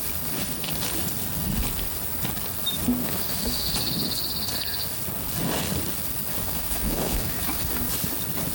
Bourgueil, France - Cows eating grass in Bourgueil
Cows pushing their heads through a squeaky metal fence, breathing on the sound recorder to eat grass.
The grass is always greener on the other side...